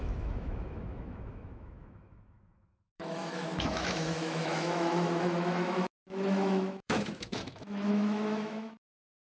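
Crash sound of the Lego race car hitting the barrier, dying away over about three seconds. Then a car engine sound in three stretches, steady in pitch with the last a little higher, broken by a couple of sharp clicks, before it cuts off.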